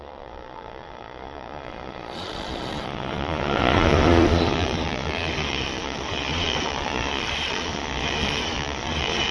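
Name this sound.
train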